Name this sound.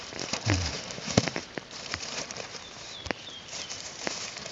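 plastic bag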